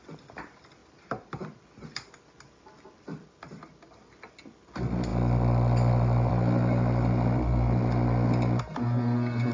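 Electric juicer's motor starts about halfway through and runs with a steady hum and a coarse grinding as basil stems are pressed down its feed chute. It cuts out for a moment near the end and runs again briefly. Before it starts there are only a few light knocks of handling the juicer.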